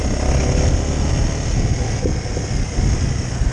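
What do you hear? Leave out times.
Quad bike (ATV) engine running while riding along a dirt track.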